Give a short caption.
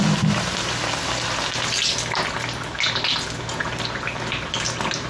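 Battered cabbage pastries deep-frying in oil in a wok.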